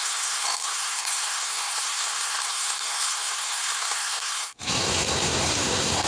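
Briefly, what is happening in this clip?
Root vegetables, onion and konjac sizzling as they are stir-fried in a frying pan, with a wooden spatula clacking against the pan now and then.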